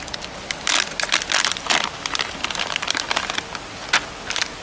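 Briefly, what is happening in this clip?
Plastic soft-bait lure packets crinkling as they are picked up and handled.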